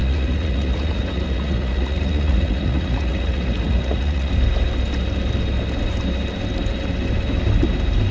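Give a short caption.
Kayaks under way across choppy lake water: a steady low rumble of wind and water noise, with a faint steady high whine running through it.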